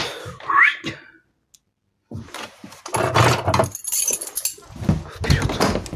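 A short rising squeal about half a second in, then, after a brief gap, a run of rustling and knocking handling noises.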